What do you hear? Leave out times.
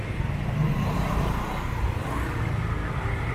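Car driving through town traffic: a steady low engine and road rumble that swells a little now and then.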